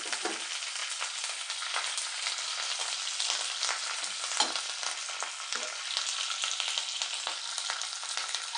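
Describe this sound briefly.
Fresh curry leaves sizzling and crackling in hot coconut oil with mustard seeds, the tempering for aviyal: a steady dense crackle with a few sharper pops.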